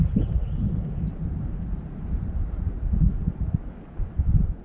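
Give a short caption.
A high, thin animal trill in several long notes at one pitch, broken by short gaps, over a low rumble.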